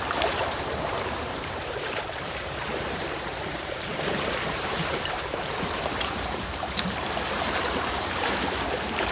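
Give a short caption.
Steady hiss of running water.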